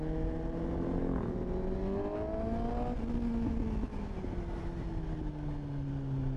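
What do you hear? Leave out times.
Suzuki GSX-S 750's inline-four engine pulling hard through the gears under acceleration.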